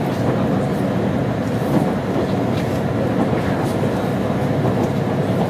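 Steady running rumble of a JR Central HC85 hybrid express train at speed, heard from inside the passenger car, with a few faint clicks from the wheels on the track.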